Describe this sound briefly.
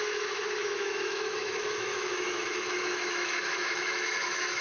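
Home-built inertia dynamometer running: a 1.5 hp electric motor driving two steel brake rotors through a 3-to-1 roller-chain drive, a loud steady whir of motor and chain.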